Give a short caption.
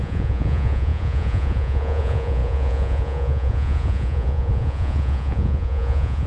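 A small motorboat's engine running steadily at speed, with wind buffeting the microphone and water rushing past the hull.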